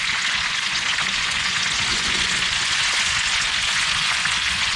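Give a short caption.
Lionfish pieces frying in a pan over a campfire: a steady sizzle with a few faint pops.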